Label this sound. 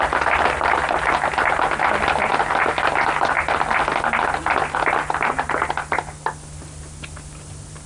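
applause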